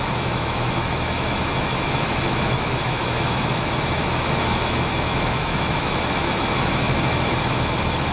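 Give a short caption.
A steady low droning hum under an even hiss, unchanging throughout, with no distinct knocks or voices.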